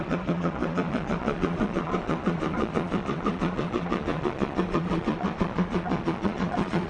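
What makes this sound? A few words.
steam locomotive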